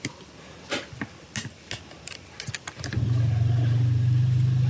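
A run of light, sharp clicks and taps, then a steady low hum starting about three seconds in.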